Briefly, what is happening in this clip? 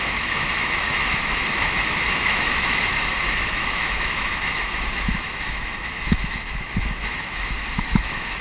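Steady rush of wind over a bike-mounted camera's microphone as a road bike descends at speed.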